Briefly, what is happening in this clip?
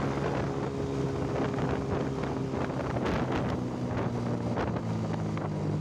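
Motorcycle engine running steadily while riding, its pitch shifting a few times, with wind buffeting the microphone.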